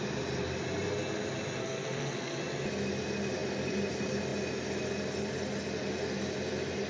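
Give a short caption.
Kenwood blender motor running steadily at speed, its blades mixing thin crepe batter.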